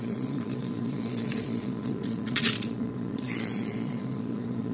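Sweet onion being pulled apart by hand, its layers and skin squeaking and rustling in a few short bursts, the strongest about two and a half seconds in, over a steady low hum.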